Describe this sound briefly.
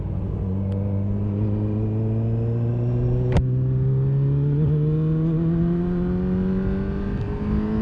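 Sportbike engine pulling steadily under acceleration.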